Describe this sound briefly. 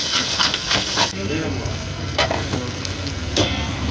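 Mutton pieces sizzling in hot oil in an iron karahi, with a metal spatula scraping and clinking against the wok as they are stirred.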